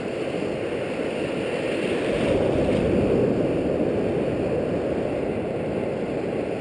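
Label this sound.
surf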